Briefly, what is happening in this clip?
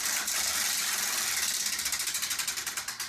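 Prize wheel spun by hand, clicking rapidly as its pegs strike the pointer at the top.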